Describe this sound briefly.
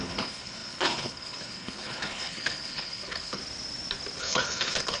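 Black rotary-dial desk telephone being used.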